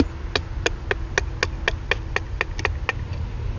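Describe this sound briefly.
Batoning dry, seasoned birch with a CPM3V knife.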